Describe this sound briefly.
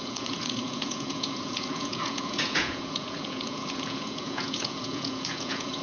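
Bacon sizzling in a 12-inch skillet on a two-burner propane camp stove: a steady frying hiss dotted with small crackles and pops.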